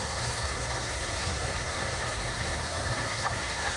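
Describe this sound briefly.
HO scale model diesel locomotive's LokSound sound decoder playing a diesel engine running, through its small onboard speaker, mixed with the rolling noise of the model train on the track.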